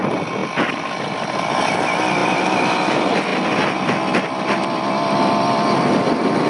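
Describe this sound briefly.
A 66cc two-stroke bicycle engine running under load while the bike is ridden.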